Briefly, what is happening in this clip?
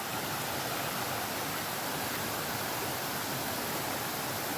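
Water rushing steadily over a small rocky cascade in a creek, an even, unbroken wash of sound.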